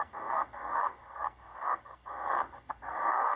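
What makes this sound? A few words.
radio static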